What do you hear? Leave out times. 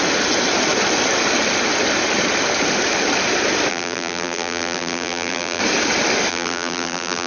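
Steady rush of water pouring through and over a bamboo weir fence across a muddy stream.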